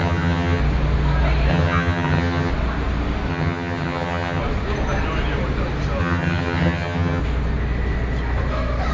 Wende Station, Taipei City - the MRT station
Walking into the MRT station
Please turn up the volume a little. Binaural recordings, Sony PCM D100+ Soundman OKM II